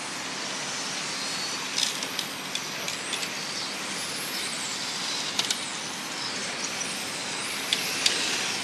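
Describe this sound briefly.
1/10-scale electric touring RC cars racing, their motors whining in high pitches that rise and fall as they accelerate and brake through the corners. A few sharp clicks stand out.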